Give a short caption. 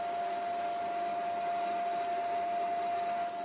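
Stationary disc sander running at full speed with a steady high whine over a rushing hiss, while a small wooden piece is pressed against the spinning sanding disc.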